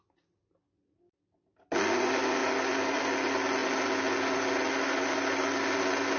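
Electric countertop blender switching on about one and a half seconds in, spinning up quickly and running at a steady speed as it purées cherries and beetroot, then stopping right at the end. A few faint clicks come before it starts.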